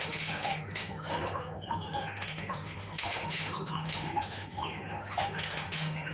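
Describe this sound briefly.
Knife peeling an elephant foot yam: faint, irregular scraping and clicking strokes of the blade against the tuber's skin, over a low steady hum.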